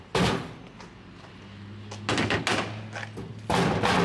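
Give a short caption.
Sheet-steel gun safe being forced open with a sledgehammer and a pry bar: many loud metal bangs and clanks, with longer stretches of scraping and squealing metal as the door is levered.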